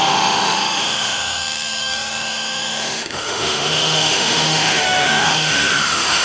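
Small two-stroke engine of a kids' mini dirt bike running loud at steady revs while it is ridden. The revs dip briefly about three seconds in, then hold steady again. The engine is cold and running on choke.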